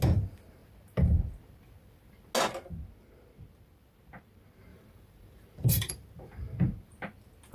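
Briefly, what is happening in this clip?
Hand-operated Corbin swage press being worked through a swaging cycle for .22 lead slugs.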